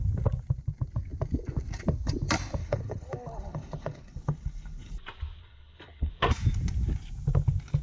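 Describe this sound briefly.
Stunt scooter wheels rolling over rough asphalt with a continuous low rumble and rattle, broken several times by sharp clacks as the scooter lands tricks on the road.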